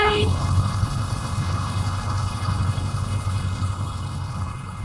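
Diesel farm tractor engines running steadily in a sugarcane field, a low hum that slowly gets quieter.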